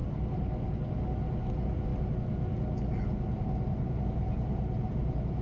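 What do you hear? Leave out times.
Semi truck's diesel engine and tyres at steady highway speed, heard inside the cab: a constant low drone with a steady hum over it.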